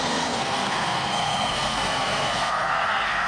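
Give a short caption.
T-80BV tank's gas turbine engine running as the tank drives, a steady jet-like rush with a high thin whine that sinks slightly in pitch.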